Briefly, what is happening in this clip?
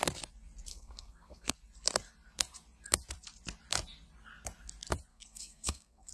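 Dried film being peeled and torn off a silicone ear model with metal tweezers, heard close through a microphone inside the ear: sticky crackling and tearing, with many sharp clicks and a few longer peeling stretches.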